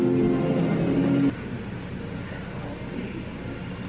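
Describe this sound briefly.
A man's voice talking indistinctly.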